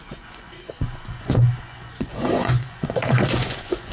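Cardboard trading-card box being handled and opened by hand: a few separate knocks and scrapes, the loudest about one and a half seconds in and a cluster near the end.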